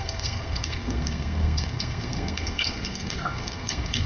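Potato omelette frying in hot oil in a steel wok: a steady sizzle with irregular sharp crackling pops of spattering oil, and a low thump near the end.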